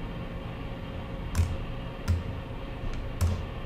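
Three faint computer mouse clicks, spaced irregularly, over quiet room tone.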